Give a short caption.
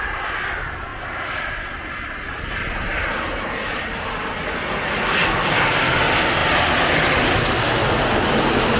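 Airbus A350 jetliner on approach with landing gear down.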